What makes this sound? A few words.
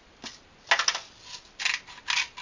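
spice grinder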